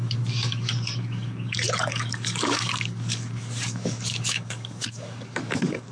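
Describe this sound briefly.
Water splashing and trickling at the surface as a hooked bass is reeled in beside a kayak, in irregular bursts.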